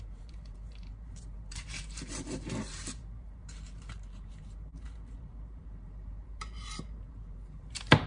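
Serrated knife sawing through a chocolate loaf cake on a wooden cutting board, one rasping stroke of about a second and a half, then a few short scrapes. A sharp clack near the end is the loudest sound.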